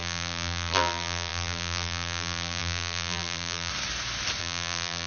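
Vegetables frying in a wok, a steady sizzle, with one sharp click about a second in and a few fainter ticks after.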